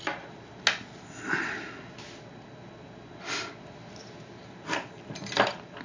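Light, scattered clicks and taps of small metal parts and tools being picked up and handled on a wooden workbench, about seven short sounds spread over several seconds, with a few softer breathy noises among them.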